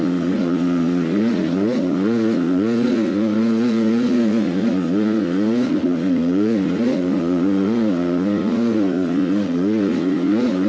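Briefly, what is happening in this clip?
Beta 300 RR two-stroke enduro motorcycle engine running hard.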